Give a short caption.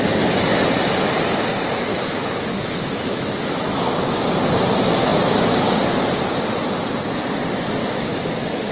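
Sea waves breaking and washing up a pebble beach.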